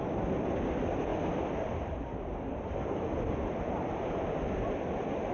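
Small ocean waves breaking and washing up a sandy shore, a steady rushing surf, with some wind rumbling on the microphone.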